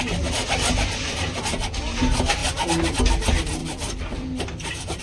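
A hand-held hacksaw blade sawing into a CPVC plastic pipe with quick back-and-forth strokes.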